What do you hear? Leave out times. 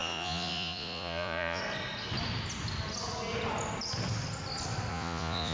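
A basketball being dribbled and passed on a hardwood gym floor, with short high squeaks of sneakers and indistinct shouts of players echoing through a large hall.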